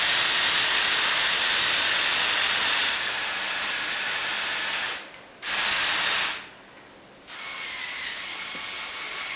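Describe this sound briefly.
LEGO Technic caterpillar-track vehicle driven by Power Functions motors: motor whine with plastic gears and tracks clattering.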